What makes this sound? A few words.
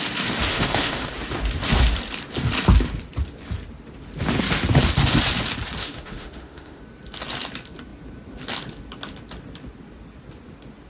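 cat tunnel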